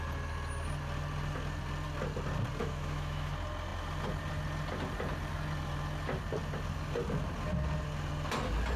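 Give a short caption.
Side-loader garbage truck's hydraulic lifting arm picking up and emptying a wheelie bin: the hydraulics whine and glide up and down in pitch over the diesel engine.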